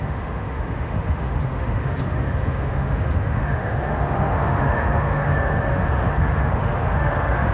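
Airbus A350-1000 jet on final approach, its Rolls-Royce Trent XWB engines at low approach power: a steady high whine over a low rumble, growing louder from about halfway through as the aircraft nears.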